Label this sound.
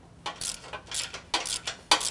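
socket ratchet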